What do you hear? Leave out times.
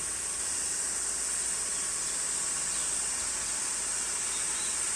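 Steady high-pitched drone of cicadas.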